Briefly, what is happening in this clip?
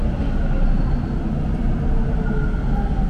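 TTC Line 2 subway train running and slowing into a station: a steady rumble of wheels on rail, with whining motor tones that glide in pitch as it brakes.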